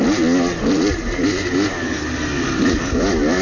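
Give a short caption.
Yamaha 250 two-stroke dirt bike engine, heard from on the bike, revving up and down again and again as the rider works the throttle.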